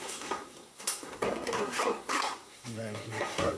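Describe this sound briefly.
Steel sheet-metal panels of a 1970 Dodge Challenger fender being pried apart along the flange with a steel rod after their spot welds were drilled out: irregular metallic clanks, scrapes and rattles.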